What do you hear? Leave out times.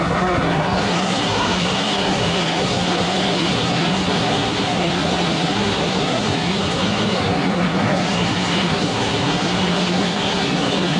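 Lindner 95DK shredder with its Cat C18 diesel engine running steadily under load as it shreds telephone poles.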